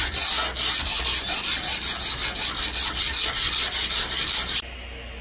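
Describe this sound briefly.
Hand sanding of a wet steel knife blade made from a bearing race: abrasive paper rubbed in quick back-and-forth strokes along the clamped blade.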